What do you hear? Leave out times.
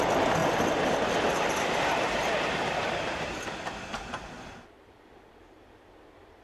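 Narrow-gauge train running close by, a steady rumble and rush of wheels on rail with some clicking from the joints. It eases off.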